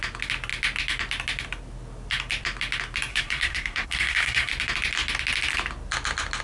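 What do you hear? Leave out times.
Fast typing on a Blueberry 65% gasket-mount custom mechanical keyboard with a polycarbonate plate, lubed Geon Black linear switches and GMK Minimal 2 keycaps: dense key clacks broken by a few short pauses.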